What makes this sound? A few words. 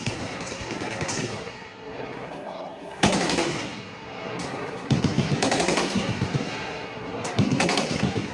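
machine pistol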